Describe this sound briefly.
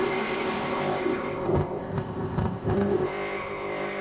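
Onboard sound of a radio-controlled model C-124 Globemaster's motors and propellers running at a steady high-pitched drone.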